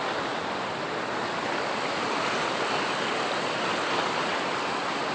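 Floodwater rushing steadily over a washed-out road: a constant loud rush of turbulent, fast-flowing muddy water.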